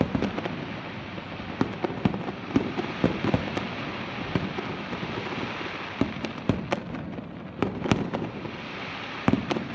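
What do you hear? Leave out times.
Aerial fireworks display.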